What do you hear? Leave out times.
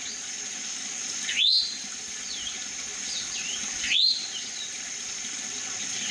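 A songbird calling.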